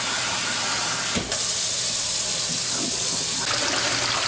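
Tap water running from a faucet hose into a metal pot of potatoes and eggs, a steady rushing hiss as the pot fills. A brief break comes about one and a half seconds in, after which the flow sounds fuller for a couple of seconds.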